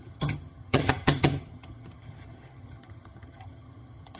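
Several sharp plastic clicks and knocks from a small electric coffee grinder being handled, its clear lid taken off after grinding, packed into the first second and a half.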